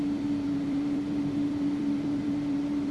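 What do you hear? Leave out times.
Steady cabin hum inside an airliner with its engines running: one strong low steady tone over an even rush of air, holding level with no rise in engine power.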